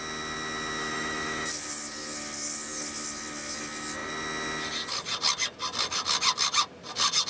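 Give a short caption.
Mini wood lathe motor running with a steady whine while a wire is pressed against the spinning poplar handle in several bursts of friction rubbing, burning in a decorative line.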